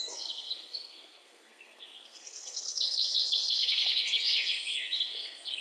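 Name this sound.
birds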